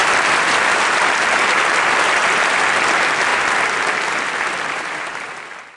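Theatre audience applauding, dense and steady, gradually fading out and cutting off to silence near the end.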